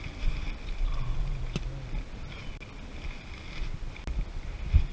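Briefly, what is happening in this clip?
Wind buffeting the microphone as an uneven low rumble, with a few small clicks and handling knocks.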